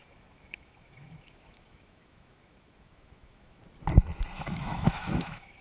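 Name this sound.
water splashing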